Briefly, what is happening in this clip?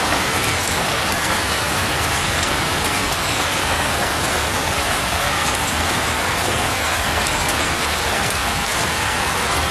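Steady rain falling, an even hiss with scattered sharp ticks of individual drops.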